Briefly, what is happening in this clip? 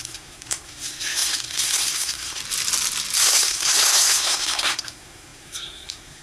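Stainless-steel knives and shears clinking and tapping, several strikes ringing briefly.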